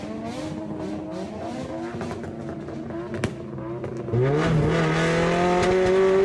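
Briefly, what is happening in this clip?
Drift car's engine heard from inside the cabin, held high in the revs.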